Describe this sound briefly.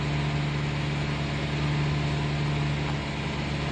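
Renault 4's small four-cylinder engine running at a steady raised speed.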